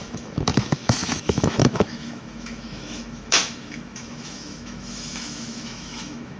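Handling noise: a quick run of sharp clicks and knocks as the camera is set down, then a single knock a couple of seconds later, over faint room noise.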